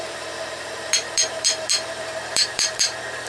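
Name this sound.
band saw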